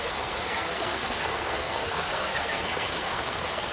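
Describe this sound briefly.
Steady running-water ambience like a flowing stream, an even rushing hiss, with a few faint short chirps now and then.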